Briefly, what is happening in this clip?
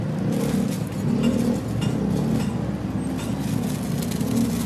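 A steady low engine rumble, like a motor vehicle running nearby, with a few light clicks of small metal parts being handled.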